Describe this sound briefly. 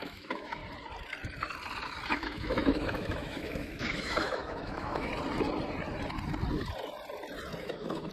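Mountain bike ridden down a rough enduro trail: uneven tyre rolling noise over the ground, with knocks and rattles of the bike over bumps.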